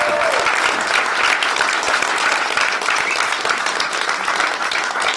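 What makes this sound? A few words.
applause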